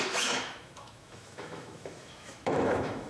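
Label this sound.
cordless drill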